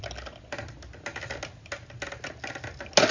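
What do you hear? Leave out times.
Clear acrylic holder strips of a rotating sunglasses display clicking and clattering as they are fitted into its top disc.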